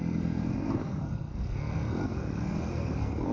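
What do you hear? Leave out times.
Dirt bike engine ridden hard, heard up close from the rider's position.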